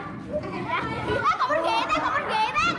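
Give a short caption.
A group of children laughing, squealing and chattering excitedly.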